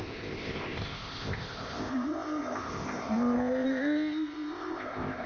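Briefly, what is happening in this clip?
Nissan GT-R's twin-turbo V6 through an Fi aftermarket exhaust, accelerating hard several times: the engine note climbs in steep rising sweeps and falls back off, over a steady haze of traffic and wind noise.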